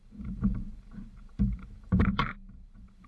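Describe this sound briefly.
Small waves slapping against a fishing kayak's hull, heard as irregular low thumps and knocks.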